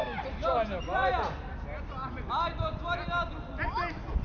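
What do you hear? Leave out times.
Players and coaches calling and shouting across a football pitch.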